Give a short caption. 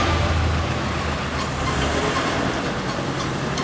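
Road traffic going by on a street, a steady rumble of passing cars and trucks.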